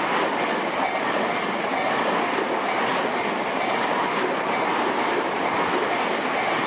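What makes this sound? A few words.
train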